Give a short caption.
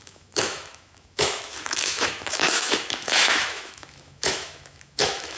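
Glossy slime squeezed, pressed and stretched by hand, giving wet crackling with many sharp clicks and pops in irregular bursts.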